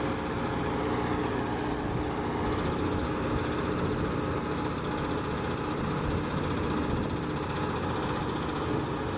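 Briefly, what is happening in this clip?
Power rice thresher running steadily at working speed: its small single-cylinder engine drives the threshing drum while rice stalks are fed in by hand.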